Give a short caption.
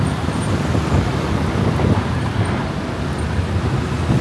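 Steady road traffic: running vehicle engines and tyre noise.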